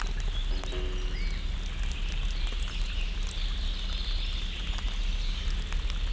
Morasko Nature Reserve, beaver pond - metal plate
(binaural) standing on a short, rickety pier extending into the pond. thick raindrops splash on the water surface. every once in a while a raindrop hits an information post on the right.